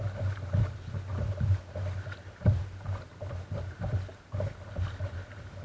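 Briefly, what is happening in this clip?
Sea water slapping and lapping against a paddled kayak's hull, a steady stream of irregular low knocks and splashes.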